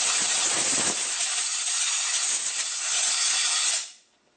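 Compressed-air blow gun blasting into a heater blower motor to clear out muck and rust: a loud, steady hiss of air that stops about four seconds in.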